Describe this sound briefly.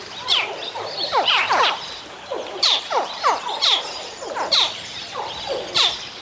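Crocodile hatchlings chirping from the nest as they hatch.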